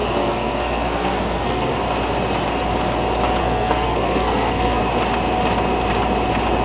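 Komori Lithrone 628 sheetfed offset printing press running: a steady mechanical din with a thin constant whine and the rushing hiss of its air and vacuum pumps.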